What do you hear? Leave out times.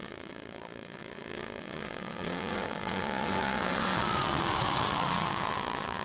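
Small engine of a modified racing riding lawn mower driving over dirt, its pitch rising and falling as the throttle is feathered rather than held wide open.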